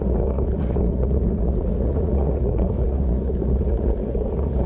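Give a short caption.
Steady wind rushing over the microphone of a camera riding on a cyclocross bike at race speed, mixed with the low rumble of the bike over rough off-road ground, with a few faint clicks.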